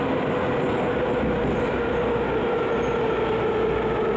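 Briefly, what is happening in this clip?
Minsk metro train running, heard from inside the passenger car: a steady loud rumble and rattle of wheels on rails.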